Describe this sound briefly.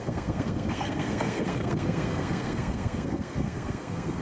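GO Transit bilevel passenger coaches rolling past close by as the train pulls out of the station and picks up speed.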